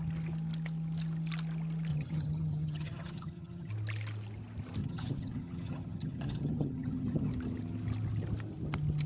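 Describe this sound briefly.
Gill net hauled up by hand over the side of a wooden outrigger boat: water dripping and splashing off the mesh, with small knocks and clicks against the hull.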